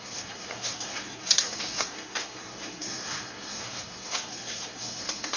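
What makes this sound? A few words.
sticky note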